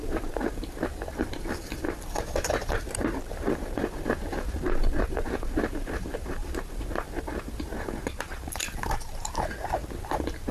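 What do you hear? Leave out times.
Close-up chewing of dried Turkestan edible clay chunks coated in wet clay paste: a dense, steady run of crunching and crackling clicks, with a couple of louder knocks along the way.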